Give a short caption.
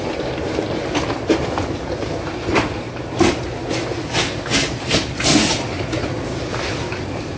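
Supermarket background noise with irregular clatter and knocks.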